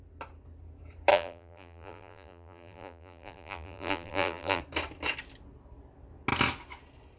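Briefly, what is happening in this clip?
Screwdriver backing screws out of a Monster Blaster Black speaker's end panel: bursts of quick clicking as each screw turns, with several single sharp clicks between them.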